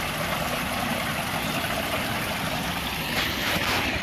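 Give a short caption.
Small rock waterfall splashing steadily into a koi pond.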